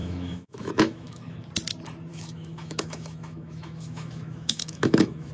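Sharp clicks and snaps of hands handling wires and an automatic wire stripper, a few scattered clicks with the loudest about half a second in and a cluster near the end, over a faint steady low hum.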